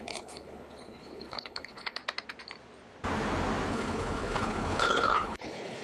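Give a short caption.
Hand-work at a wooden table.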